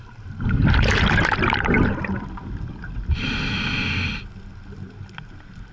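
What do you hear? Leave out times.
Scuba diver breathing through a regulator underwater.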